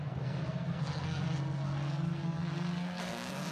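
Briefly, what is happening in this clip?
Race car engines running as several cars lap a paved oval track.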